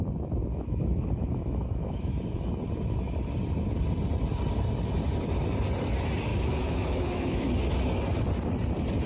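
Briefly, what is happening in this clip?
SKM blue-and-yellow electric multiple unit commuter train approaching and running close past on the tracks, its wheels rumbling on the rails.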